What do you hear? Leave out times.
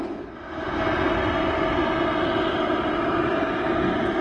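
Airbus A340-600's four Rolls-Royce Trent 500 jet engines running at taxi power: a steady jet whine and rumble with several held tones.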